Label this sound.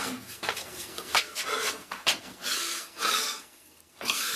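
human breathing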